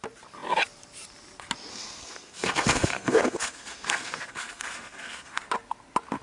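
Handling noise from a small action camera being held and moved: irregular scrapes and rustles of clothing against the microphone, with sharp clicks and knocks.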